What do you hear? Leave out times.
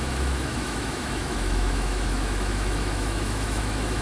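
Heavy truck's diesel engine heard from inside the cab, a steady low drone as it pulls slowly through snow.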